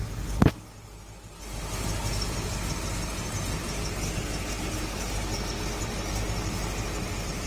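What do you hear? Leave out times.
Cadillac Fleetwood's V8 engine idling steadily.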